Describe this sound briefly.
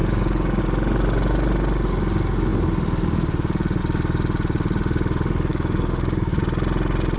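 A small ATV's engine running steadily as the quad is ridden, heard from the rider's seat. Its note changes a few times as the throttle varies.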